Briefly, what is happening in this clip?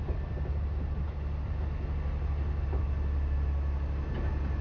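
Log truck's diesel engine pulling along a dirt road: a loud, deep, steady drone.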